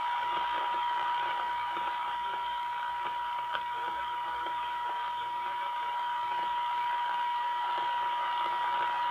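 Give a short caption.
The RCA Victor 1-X-51 tube radio's speaker plays a steady tone of about 1 kHz over hiss: the modulated 455 kHz IF test signal passing through the set during IF alignment.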